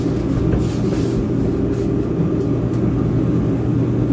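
Steady hum of an air fryer's fan running, with butter sizzling in a pan on the stove.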